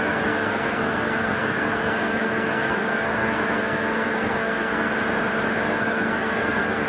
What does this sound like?
radio fuzz1
military, transmitter, government, telecommunication, distortion, radio, noise, receiver, morse, communication